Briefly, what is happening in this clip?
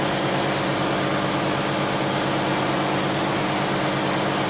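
A steady machine hum made of several fixed low tones over a faint hiss, unchanging throughout.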